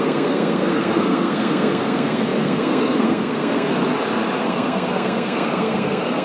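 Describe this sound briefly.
A steady, loud rushing noise with no distinct tones or beats.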